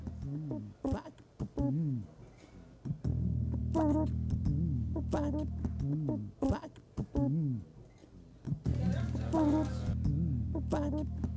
Batmat room
a microphone and a JamMan in the room.